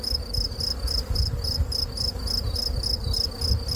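Honeybees humming around an open hive, under a high, even chirp that repeats about three times a second and a low rumble.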